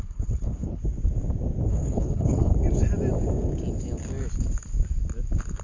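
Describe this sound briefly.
Wind rumbling on the microphone, uneven in strength, with scattered small knocks and scuffs.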